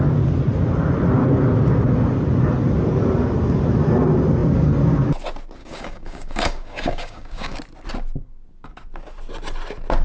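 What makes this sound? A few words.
handling noise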